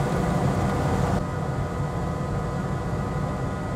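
Steady low hum with a hiss above it and a few faint steady tones; the hiss drops abruptly about one and a half seconds in, and no distinct event stands out.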